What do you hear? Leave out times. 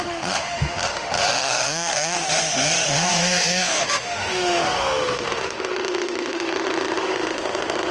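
Small 80cc two-stroke dirt bike being ridden hard, its engine revving up and down over and over as the throttle and clutch are worked, with some clatter.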